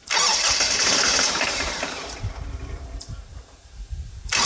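Kioti CK2610 tractor's three-cylinder diesel is cranked and fires, runs for a few seconds and dies away, then is cranked again near the end. It fires right up but won't stay running just after a fuel filter change.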